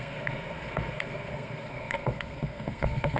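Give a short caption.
BMW F650GS Dakar's single-cylinder engine running as the motorcycle rides a rough dirt track, with wind rush over the microphone and frequent sharp knocks and rattles from bumps.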